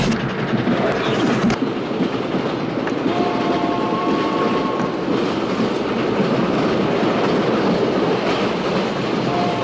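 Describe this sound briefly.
Railway train running fast, with a steady clatter of wheels on rails and a rushing noise.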